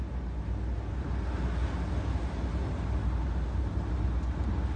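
Steady outdoor rumble, with the most energy low down, typical of wind buffeting the microphone by the sea, with a few faint clicks near the end.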